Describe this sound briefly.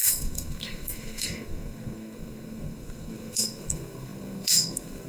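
Orthodontic pin cutter snipping twisted stainless-steel ligature wires at the brackets of braces.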